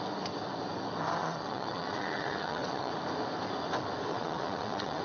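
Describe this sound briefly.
Steady road and wind noise from inside a Dodge police cruiser running at about 115–125 mph.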